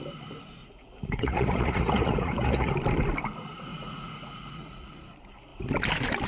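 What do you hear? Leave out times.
Scuba diver breathing through a regulator underwater.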